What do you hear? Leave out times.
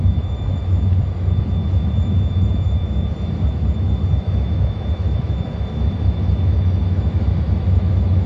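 KORAIL 7400-class diesel locomotive idling while standing at the platform, a steady low drone.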